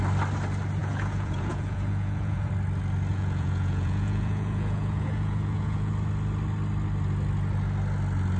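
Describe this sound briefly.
Diesel engine of heavy earthmoving machinery running steadily.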